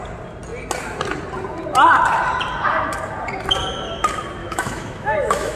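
A badminton rally: a string of sharp racket hits on the shuttlecock, irregularly spaced, with short squeaks of court shoes on the mat, and voices in the background.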